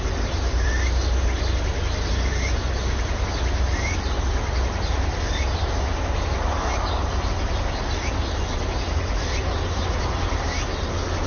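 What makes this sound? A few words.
cicada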